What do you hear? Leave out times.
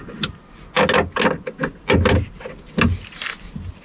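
Irregular clicks, taps and knocks of a hand tool on the metal inner door panel as the T27 Torx screws holding the electric window motor are tightened.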